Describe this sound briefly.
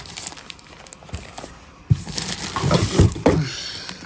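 A domestic cat meowing, among clicks and rustles of cardboard packaging and plastic parts being handled.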